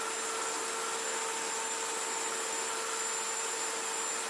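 Electric hand mixer running at a steady speed, its beaters whisking egg yolks and sugar in a glass bowl: an even motor whine with a thin high tone over a rushing hiss.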